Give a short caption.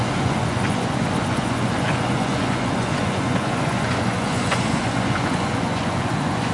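Steady low rumbling of wind buffeting the microphone outdoors, with a few faint ticks over it.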